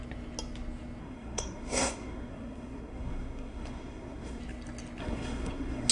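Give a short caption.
Metal fork clinking and scraping on a white plate while cutting into saucy deep-dish pizza.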